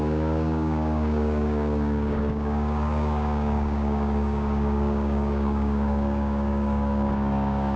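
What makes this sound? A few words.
airboat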